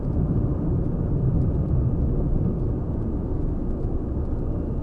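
Steady low rumble of a moving car's engine and tyres on the road, without any impact or sharp event.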